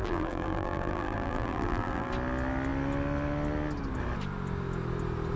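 Motorcycle engine accelerating, its pitch climbing steadily for about four seconds before the revs drop and settle lower.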